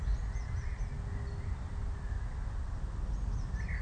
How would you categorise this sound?
Soundscapes > Nature